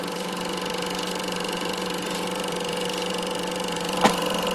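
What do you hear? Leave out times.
Super 8 film projector running with a steady mechanical whirr and hum.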